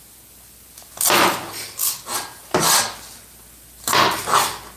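Cleaver chopping on a plastic cutting board: several sharp, unevenly spaced chops, starting about a second in.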